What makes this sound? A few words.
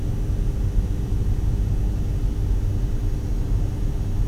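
rumble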